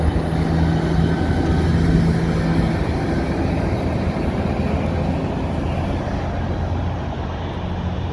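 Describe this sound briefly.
Motorway traffic going by at speed: a steady wash of tyre noise and engine rumble from passing cars, vans and lorries.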